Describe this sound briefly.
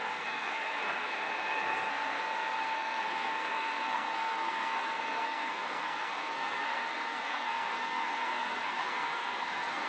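Keio 7000 series electric commuter train running at speed, heard from inside the passenger car: a steady rolling noise of wheels on rail with a thin steady whine over it.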